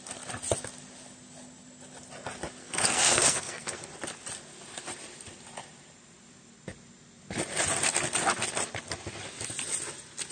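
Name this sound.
food packaging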